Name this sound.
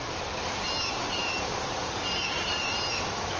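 birds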